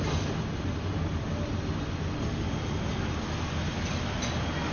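Steady low rumble of a busy buffet dining room, with a few faint clinks.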